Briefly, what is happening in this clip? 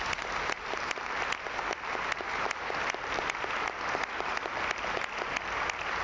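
Audience applauding: many hands clapping at once, a dense steady clatter.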